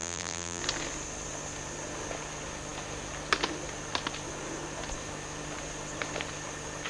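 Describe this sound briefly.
Forest insects keeping up a steady, high-pitched drone, with scattered sharp crackles and snaps of dry leaves and twigs as someone moves through the undergrowth.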